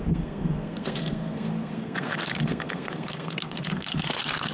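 Close crinkling and rapid small clicks from a plastic soft-bait packet and a hook being handled while a fresh soft-plastic craw bait is rigged. The handling gets busy from about two seconds in.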